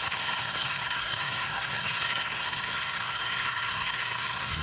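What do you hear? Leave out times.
Benchtop milling machine running steadily.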